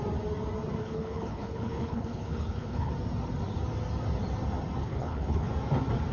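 Interior of a Kawasaki–Nippon Sharyo C151 MRT train in motion: a steady rumble of wheels on track with a faint whine, and a couple of short knocks near the end.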